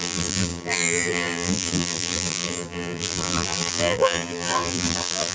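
Dog claws clicking and scrabbling on a hardwood floor as a chocolate Labrador puppy and a Pomeranian play, a rapid clatter that gets busier in the second half.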